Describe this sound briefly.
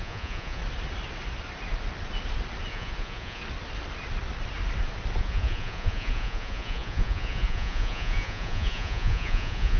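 Light summer rain falling steadily.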